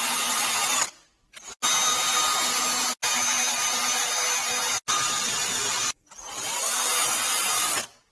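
Cordless drill spinning a wire cup brush against the threads of a steel screw, scrubbing them clean. It runs in several spells of a second or two each, with short breaks between, and stops about seven and a half seconds in.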